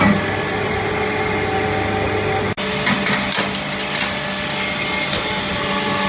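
Steady hum of a running Codatto MBY 2214 panel bender. About three seconds in the sound cuts, and a quick run of sharp metallic clicks and knocks follows, the loudest just past halfway.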